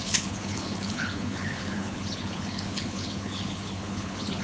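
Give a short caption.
Fingers mixing rice and fried papaya on a steel plate make soft wet squishes and many small scattered clicks, with eating and chewing sounds. A steady low hum runs underneath.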